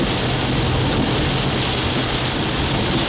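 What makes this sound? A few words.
rain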